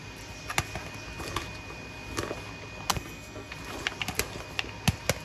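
Scattered light clicks and taps of food and packaging being handled at a kitchen counter, irregular and a few a second at most, the sharpest a little after four and a half seconds in, over a faint steady hum.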